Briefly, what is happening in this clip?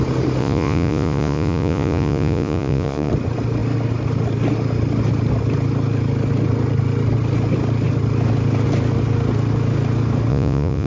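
Vehicle engine running steadily at cruising speed, with road and wind noise, heard from on board. Its pitch holds fairly even, with small shifts as the speed changes.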